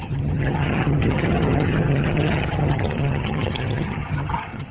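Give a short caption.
Mountain bike riding down a rocky dirt trail: wind buffeting the microphone and tyres rolling over dirt and leaves, with sharp knocks and clatter as the bike hits bumps and rocks.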